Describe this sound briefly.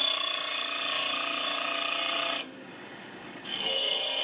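Stationary disc sander grinding a small painted steel part.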